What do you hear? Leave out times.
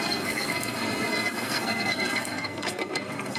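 Sugarcane juice crusher running, its geared steel rollers making a fast, even clatter with a thin steady whine over it.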